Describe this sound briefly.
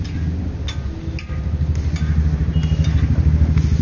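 A metal spatula scrapes and taps on a flat griddle while sponge dosas cook in butter with a light sizzle, giving repeated scattered clicks and scrapes. A steady low rumble runs underneath.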